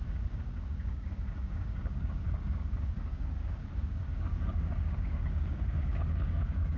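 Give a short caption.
Twin ALCo WDG3A diesel locomotives with 16-cylinder turbocharged engines working hard under heavy throttle as they accelerate a passenger train from a standstill. The deep, steady engine rumble grows louder as the locomotives draw nearer.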